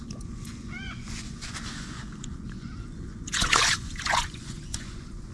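Water splashing and sloshing twice in the middle as a small flathead is let go into ankle-deep water over a sand flat and swims off. A short chirp about half a second in.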